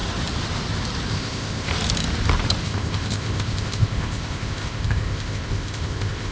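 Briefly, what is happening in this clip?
Walking on a dirt path and through riverbank grass: footsteps and rustling over a steady rush of noise with a low rumble, dotted with scattered light ticks.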